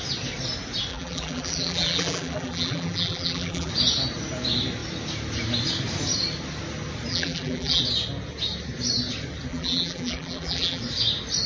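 Small birds chirping without a break: short, high chirps, several a second, over a low steady background noise.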